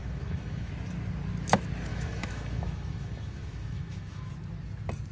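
A few sharp knocks of a steel cleaver against a wooden chopping board while garlic is peeled, the loudest about one and a half seconds in, over a steady low rumble.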